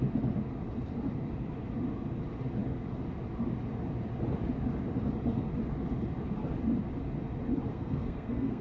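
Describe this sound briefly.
Interior running noise of a Taiwan Railway E1000 push-pull Tze-Chiang express carriage at speed: a continuous rumble of wheels on rail.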